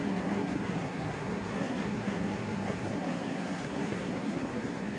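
Steady hum and hiss of a supermarket's air conditioning and refrigeration, with a constant low drone.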